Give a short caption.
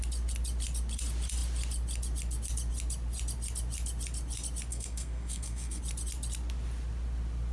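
Grooming shears snipping through a Bichon puppy's head fur in quick runs of crisp snips, with short pauses between runs, over a steady low hum.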